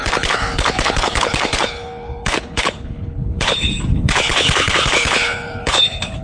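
Grand Power Stribog SP9A1 blowback 9mm carbine firing fast strings of shots with single shots in between, steel targets ringing as they are hit.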